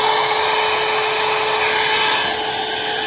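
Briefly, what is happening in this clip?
Handheld hair dryer running steadily, a constant motor whine over the hiss of rushing air, as it blows through long hair.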